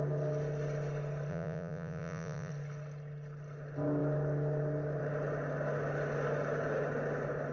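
A large bell tolling slowly, one stroke about every four seconds, each stroke ringing on and fading, over a steady wash of surf.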